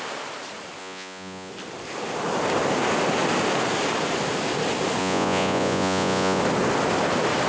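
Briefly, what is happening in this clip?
Surf on a sandy beach: small waves breaking and washing up the sand, the roar swelling and falling away in about five surges.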